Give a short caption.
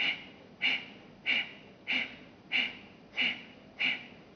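Kapalbhati pranayama breathing.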